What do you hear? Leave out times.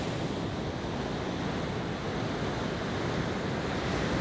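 A quiet stretch with a few faint high chirps.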